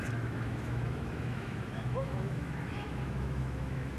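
Fuel-injected Ford 5.0 HO pushrod V8 idling with a steady low hum.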